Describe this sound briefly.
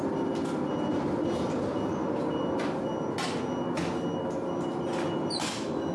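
Inside a Neoplan AN440LF electric trolleybus.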